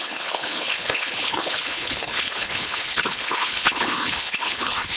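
Chopped shallots dropped into hot oil in a wide metal pan, sizzling as they fry. A perforated metal ladle scrapes and clicks against the pan as it spreads them.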